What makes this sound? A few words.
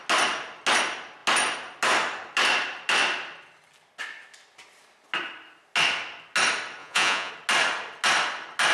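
hammer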